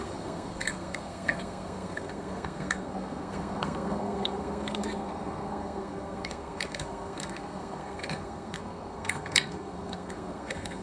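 Light, irregular metal clicks and taps of an open-end wrench working the exhaust header nuts of an O.S. FF-240 Pegasus four-cylinder model engine as they are loosened during disassembly.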